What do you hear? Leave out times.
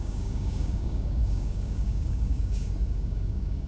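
Steady low rumble heard inside a car's cabin, the car's engine idling while it sits stopped in traffic.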